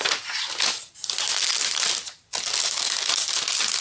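Plastic packaging crinkling and crackling as it is handled, irregularly, with two short pauses, about a second in and about two and a half seconds in.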